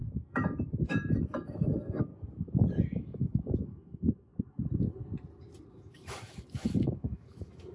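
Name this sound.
aerosol spray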